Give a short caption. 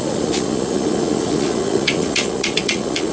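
Gas forge burner running with a steady rushing noise.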